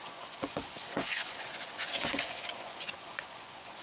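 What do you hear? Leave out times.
Chip brush dabbing polyester resin into fiberglass mat: faint, quick wet taps and crackles in an uneven patter.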